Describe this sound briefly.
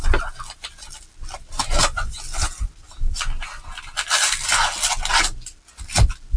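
A shrink-wrapped cardboard trading-card hobby box being opened and emptied by gloved hands.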